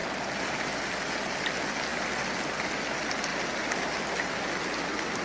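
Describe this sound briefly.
Steady rushing of a fast-flowing river, an even hiss of moving water, with a few faint scattered ticks.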